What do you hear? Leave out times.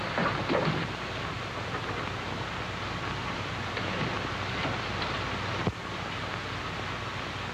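Steady rushing noise from an old film soundtrack.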